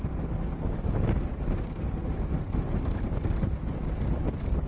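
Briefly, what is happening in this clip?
1962 Corvette's 300 hp 327 cubic-inch small-block V8 running as the car drives at highway speed, heard from the open convertible cockpit along with steady wind and road noise.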